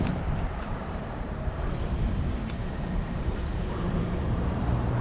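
City street traffic heard from a moving bicycle: a steady low rumble of road noise and passing cars. A car engine's low hum grows clearer over the last second or so.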